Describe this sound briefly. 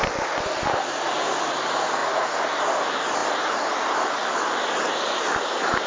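Self-service car wash high-pressure lance spraying foamy water onto a car's bodywork: a loud, steady hiss of spray, with scattered small knocks.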